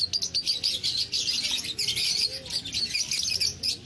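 A flock of Fischer's lovebirds chattering: many birds calling at once in a dense stream of rapid, high-pitched chirps and squeaks.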